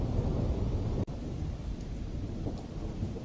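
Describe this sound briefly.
Thunder rumbling over steady rain from a supercell storm.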